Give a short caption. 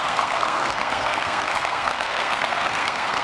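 An audience applauding, a dense, steady clapping that holds at one level throughout.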